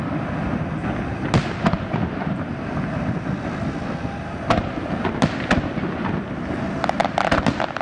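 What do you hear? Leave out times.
Aerial fireworks display: a long irregular series of shell bursts banging, some trailing off in an echo.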